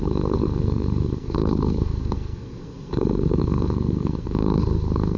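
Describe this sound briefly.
Tabby-and-white domestic cat purring close to the microphone.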